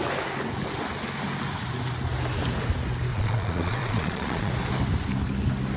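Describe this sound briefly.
Waves breaking and washing up the shore in repeated surges, with wind buffeting the microphone. A steady low engine hum runs underneath, fading in and out.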